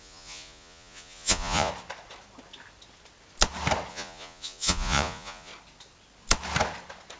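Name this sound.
pistol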